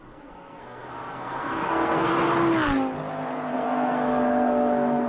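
Lamborghini Gallardo LP560-4's straight-piped V10 passing at speed: the engine note rises and grows louder up to about three seconds in, then drops sharply in pitch as the car goes by and holds a lower steady note.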